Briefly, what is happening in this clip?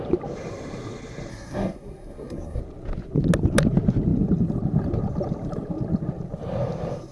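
Scuba regulator breathing heard through an underwater camera.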